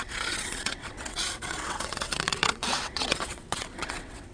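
Scissors snipping through paper in a run of quiet, irregular cuts, with light paper rustling between them.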